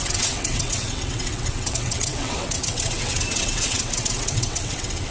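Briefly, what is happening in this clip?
Automated multi-nozzle dispensing machine running as it lays enamel onto a plate: a steady low rumble with quick, irregular clicking and rattling over it.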